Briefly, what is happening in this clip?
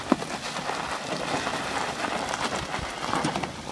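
Chevrolet Astro van crawling over rocky gravel: tyres crunching stones, with irregular scraping and knocking from under the van. The uploader puts the noise down to a linkage bar rubbing on the main pulley because of worn-out motor mounts.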